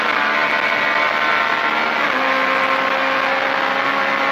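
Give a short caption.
Rally car engine heard from inside the cabin at high revs under full throttle.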